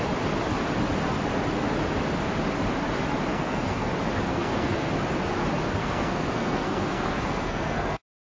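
Steady wind rushing and buffeting across the microphone on an open ship deck, with a rumbling low end; it cuts off suddenly about seven and a half seconds in.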